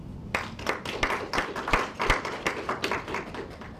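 Audience applauding: many separate hand claps that start about half a second in and die away near the end.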